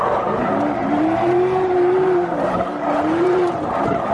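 Honda K-series four-cylinder engine in a rear-wheel-drive K-swapped Subaru Impreza being revved hard while drifting, its pitch climbing and dropping back about three times.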